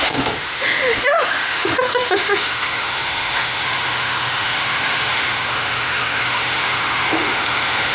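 Handheld vacuum cleaner running steadily, a constant airy hiss over a low motor hum, as its nozzle is worked over a window to suck up flies.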